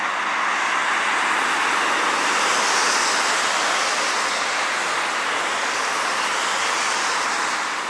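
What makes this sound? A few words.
rushing noise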